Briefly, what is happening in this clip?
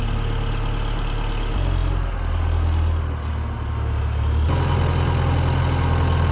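Kubota tractor's diesel engine running steadily while it works a front-end loader with a grapple bucket.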